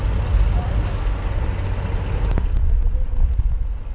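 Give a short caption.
Wind buffeting the microphone of a camera moving along a city street, a steady low rumble over street traffic noise.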